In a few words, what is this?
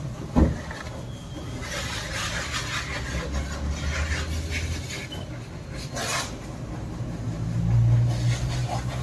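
vehicle engine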